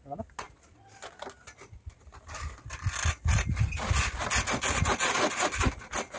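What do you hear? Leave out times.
Corrugated plastic electrical conduit being pulled and fed up through a steel rebar column cage: irregular rustling, scraping and clicking of the ribbed plastic against the bars.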